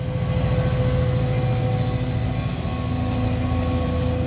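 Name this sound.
diesel locomotive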